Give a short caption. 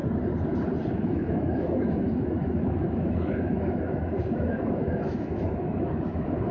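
Madrid Metro Line 4 train running through a tunnel: a loud, steady rumble of wheels on rail, with occasional sharp clicks.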